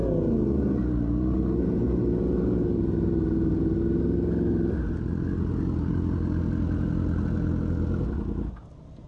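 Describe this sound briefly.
Sport motorcycle engine heard from the rider's seat while riding slowly, its pitch rising and falling with the throttle.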